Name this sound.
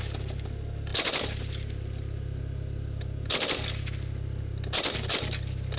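machine gun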